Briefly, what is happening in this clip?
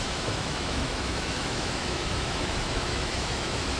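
Steady wash of ambient noise in a vast glass-roofed station atrium, with no distinct events standing out.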